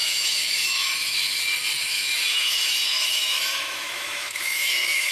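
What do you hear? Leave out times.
Handheld angle grinder grinding the welded joints of a steel frame, the disc running hard against the metal.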